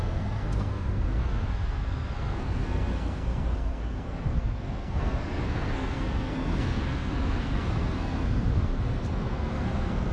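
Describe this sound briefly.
City street traffic: motor vehicles passing.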